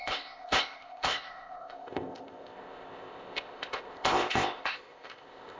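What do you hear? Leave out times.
Cowboy action shooting stage.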